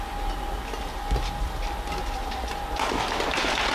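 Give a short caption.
Badminton doubles rally: rackets striking the shuttlecock in sharp, widely spaced cracks.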